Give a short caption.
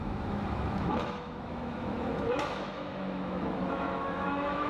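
Ferrari 812 Superfast's straight-piped 6.5-litre V12 heard from inside the cabin, revving up and down through the gears. Its pitch drops and climbs repeatedly.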